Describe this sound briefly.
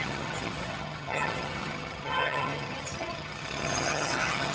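Congested city street traffic.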